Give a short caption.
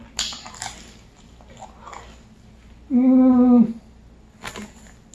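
Close-up mouth sounds of eating a slice of pizza.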